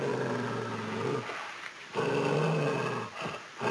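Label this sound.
wolf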